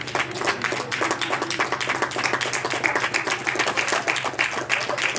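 A crowd clapping: many irregular claps with faint voices underneath.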